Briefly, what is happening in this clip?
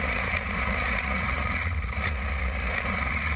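Champ kart engines idling, with the low engine note swelling and dropping irregularly.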